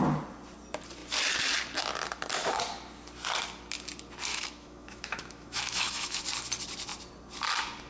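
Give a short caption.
Kitchen food-prep handling.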